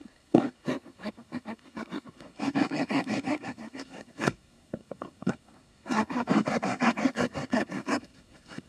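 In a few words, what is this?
knife cutting cardboard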